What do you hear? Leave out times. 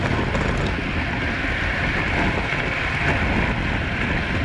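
Steady rush of wind over the microphone of a road bike ridden at racing speed, heaviest in the low end, with road and tyre noise beneath it.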